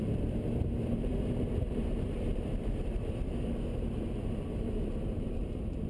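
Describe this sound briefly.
Car engine heard from inside the cabin while being driven hard on a race track, rising and falling in pitch through corners and gear changes over steady wind and road noise.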